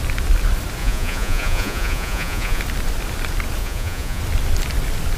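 Outdoor wind rumbling on the camera microphone, with faint, scattered light ticks through the middle.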